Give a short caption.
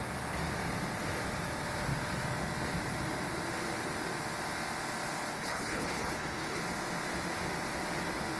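Pot lid polishing machine running: electric motors driving the buffing wheel and the lid's spinning chuck, a steady mechanical hum with several steady tones.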